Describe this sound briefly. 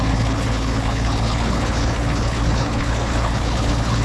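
Kubota KX161 mini excavator's four-cylinder diesel engine running steadily, heard up close in the open engine bay. The owner takes its sound, with oil blowing out of the dipstick hole, for loss of compression in an overheated engine.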